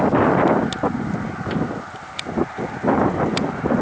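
Wind noise on the microphone, strongest in the first second and then dying down, with a couple of sharp clicks.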